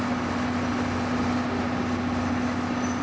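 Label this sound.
diesel train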